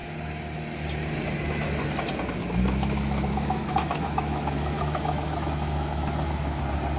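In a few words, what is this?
bulldozer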